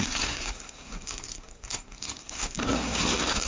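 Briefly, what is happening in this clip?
Dry, crunchy soap shavings and thin purple soap pieces crunching and crackling as hands squeeze and crush them. The sound comes in irregular bursts.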